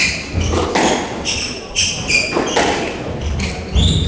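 Squash rally: several sharp cracks of the ball off rackets and court walls at irregular intervals, the loudest about four seconds in. Short high squeaks of court shoes on the wooden floor come between the hits.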